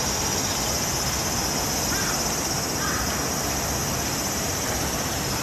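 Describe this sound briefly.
Insects droning steadily in one high, even pitch, over a low background rumble.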